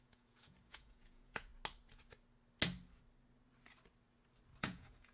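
Trading cards being handled and flipped through: a few short, sharp clicks and snaps of card stock, the loudest about two and a half seconds in and another about four and a half seconds in.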